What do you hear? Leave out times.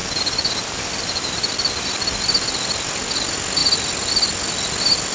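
An insect chorus.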